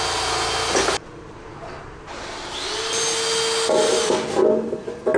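A workshop machine hums steadily and cuts off about a second in. From about four seconds in come several metal clunks and scrapes as a long metal valve cover is set onto the cylinder head of a V12 tank engine. The cover does not seat because of an extra stud on the head.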